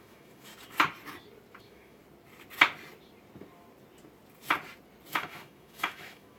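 Large kitchen knife chopping a bell pepper on a cutting board: five sharp knife strikes against the board at uneven intervals.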